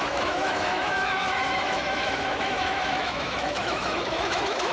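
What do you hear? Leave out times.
Several electric 6S sports hydro RC boats racing, their motors and propellers whining at high pitch, the pitch of each rising and falling as the boats pass.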